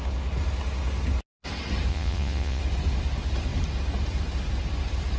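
Freezing rain falling steadily, a hiss of fine drops and ticks with a low rumble underneath. The sound cuts out briefly about one and a half seconds in, then resumes.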